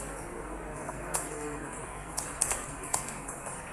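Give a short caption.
Typing on a computer keyboard: quiet keystroke clicks at an uneven pace over a steady low hum.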